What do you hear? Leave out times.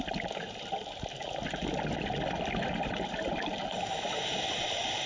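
Scuba diver breathing through a regulator underwater.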